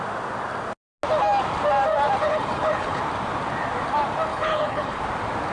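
Several swans giving short honking calls, a few at a time in loose groups, starting just after a brief cut-out about a second in. Before that there is only a steady hiss.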